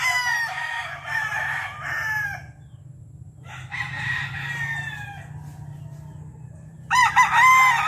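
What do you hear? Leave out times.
Roosters crowing.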